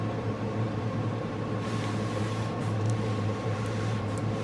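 Steady low hum of room background noise, with a faint thin tone above it and a few soft rustles.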